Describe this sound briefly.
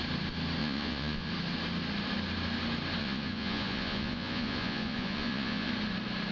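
Bombardier Voyager diesel-electric multiple unit's underfloor diesel engines idling steadily.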